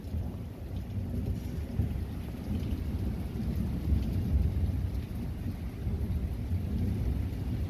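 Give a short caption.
Thunderstorm.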